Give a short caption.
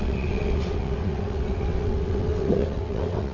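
Bombardier T1 subway train running.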